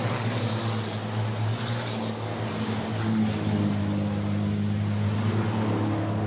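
A pack of European Truck Racing Championship race trucks, big turbodiesel engines, running at speed on the circuit in a loud, steady drone.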